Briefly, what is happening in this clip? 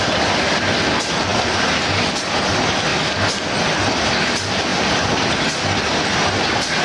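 Corrugated-board printer with rotary die cutter running: a loud, steady mechanical clatter with frequent sharp knocks as board sheets feed through its rollers and die.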